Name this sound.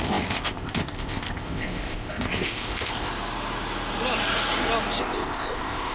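car engine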